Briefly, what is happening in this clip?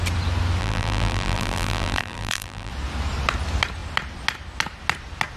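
Batoning: a wooden baton knocking on the spine of an ESEE-5 knife, driving the blade down to split a thin upright stick.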